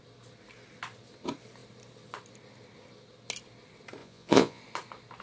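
Scattered small clicks and knocks of jewelry pliers and fine craft wire being handled, the two loudest about four and a half seconds in and just before the end.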